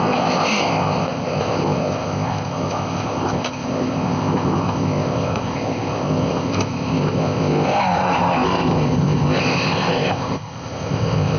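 Engines running at a work site with a truck-mounted boom crane: a steady low drone, joined about seven seconds in by a louder whine that rises and falls in pitch several times.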